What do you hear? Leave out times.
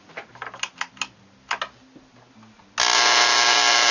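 High-voltage arc drawn between two copper-wire electrodes by oil-filled ignition coils, driven from the mains through a 120 microfarad current-limiting capacitor and pulling about 6 amps.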